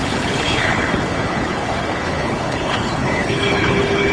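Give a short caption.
Steady street traffic noise.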